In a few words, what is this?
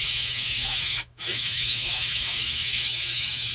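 spray paint can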